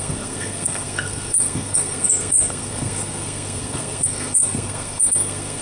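Marker squeaking on a glass writing board as a word is written: about ten short, high squeaks in two quick groups, with a pause in the middle.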